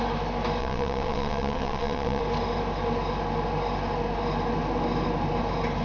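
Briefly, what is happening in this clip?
Steady machine hum with several constant tones, unchanging throughout.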